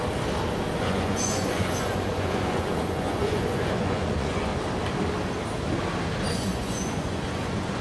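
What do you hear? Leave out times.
Freight train cars rolling along the rails in a steady, continuous rumble.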